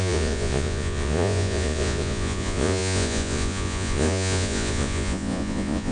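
Two carbureted sport bike engines, a 2005 Kawasaki ZZR600 inline-four and a 2005 Suzuki GS500F twin, running just after a cold start, with one engine revved briefly about four times, roughly every second and a half. The sound echoes inside an enclosed trailer.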